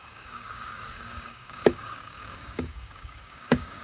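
Axe chopping into a dry, dead fallen log: three blows about a second apart, the second one softer.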